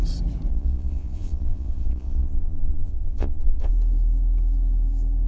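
2020 Camaro SS's 6.2-litre V8 idling with a steady low rumble, heard from inside the cabin. Two sharp clicks come about three seconds in.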